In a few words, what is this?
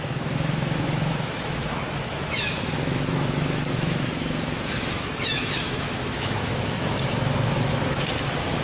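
monkey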